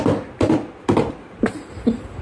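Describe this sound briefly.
A toddler's hands slapping the top of a cardboard formula-milk box, played like a tabla.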